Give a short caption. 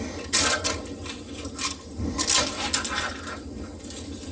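Metal kitchen tongs clicking and scraping against a metal baking tray and its parchment paper as whole baked fish are flipped over, a scattering of short, sharp clinks.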